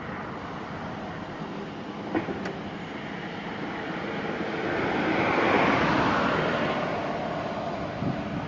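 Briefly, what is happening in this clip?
Komatsu PC210LC hydraulic excavator working.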